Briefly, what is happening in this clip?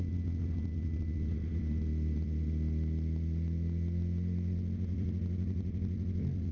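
Suzuki GSX-R750 inline-four engine running under way.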